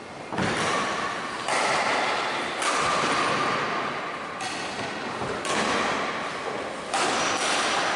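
Badminton rackets striking a shuttlecock during a rally, about five sharp hits roughly a second apart, each ringing on in the echo of a large hall.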